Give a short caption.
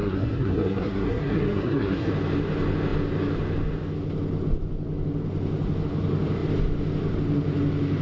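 Claas Lexion combine harvester working in wheat: a loud, steady drone from its engine and threshing gear.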